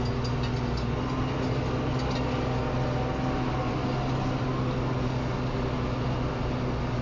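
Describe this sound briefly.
Deutz-Fahr 6185 TTV tractor's six-cylinder diesel engine running steadily at a constant speed, heard from inside the cab.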